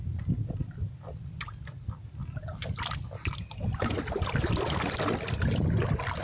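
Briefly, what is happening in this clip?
Water sloshing and lapping unevenly, with scattered small knocks and clicks. It swells louder a few times.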